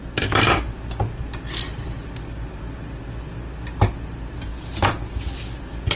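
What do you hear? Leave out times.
Small hard objects being handled and set down: an irregular string of sharp clicks and clinks.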